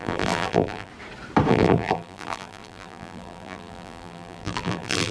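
Plastic model-kit sprues and the cardboard kit box being handled: three short bursts of rustling and clattering, with sharp knocks of plastic against cardboard.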